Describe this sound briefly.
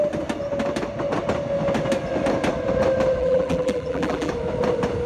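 Electric multiple unit trains passing close by, wheels clacking rapidly over the rail joints.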